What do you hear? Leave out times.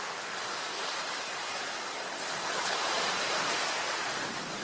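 Small choppy waves slapping and splashing near the camera.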